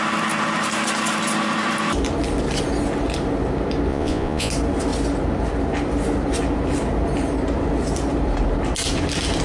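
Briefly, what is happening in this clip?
Light ticks and clicks of a thin steel shift cable being threaded and fitted into a bicycle handlebar twist shifter by gloved fingers.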